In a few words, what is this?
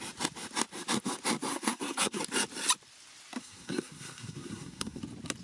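cardboard cutting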